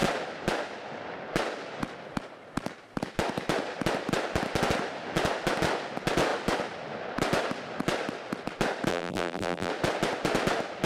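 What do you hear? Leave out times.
Pangu Fireworks 'Spring Festival' 100-shot report cake firing.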